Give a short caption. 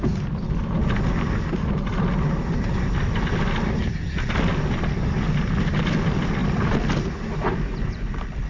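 Wind buffeting the microphone over a mountain bike's knobby tyres rolling on a dirt trail, with scattered knocks and rattles from the bike as it rides over bumps.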